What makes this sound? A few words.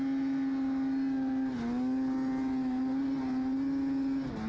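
snowmobile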